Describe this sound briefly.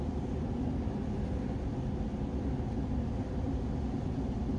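Steady engine and road rumble heard from inside a vehicle's cabin while cruising on a highway, with a few steady engine tones under the tyre noise.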